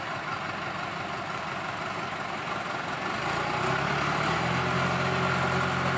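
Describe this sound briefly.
Landini tractor's diesel engine under load skidding logs.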